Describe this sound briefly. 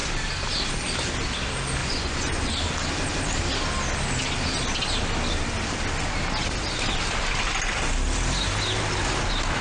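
Road traffic on a town street.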